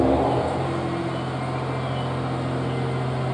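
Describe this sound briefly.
JR East GV-E400 diesel-electric railcar pulling out.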